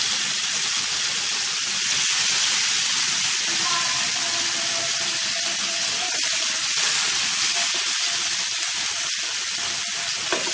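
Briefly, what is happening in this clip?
Marinated chicken drumsticks sizzling steadily on an oiled, ridged grill pan over a low flame as grill marks sear into them. A few faint knocks come as more drumsticks are laid down in the pan.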